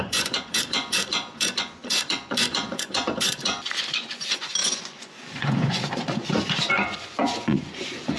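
Hand ratchet wrench clicking as it is worked back and forth, about four or five clicks a second. About five seconds in comes a rougher, denser run of clicking and knocking.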